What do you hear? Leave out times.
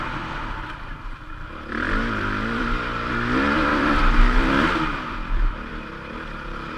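Stock 2014 Honda CRF450 single-cylinder four-stroke motocross engine being ridden hard, revving up and dropping off again and again as the throttle is opened and closed through corners and straights.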